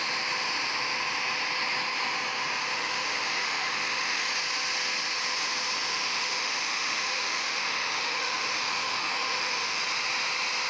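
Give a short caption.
Bombardier Global Express business jet's twin Rolls-Royce BR710 turbofans at taxi idle: a loud, steady jet whine and rush with a constant hum underneath.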